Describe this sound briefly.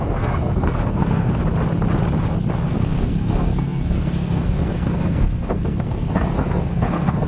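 Small motorcycle's engine running under the rider.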